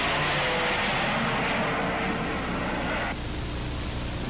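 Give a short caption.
Jet aircraft in flight.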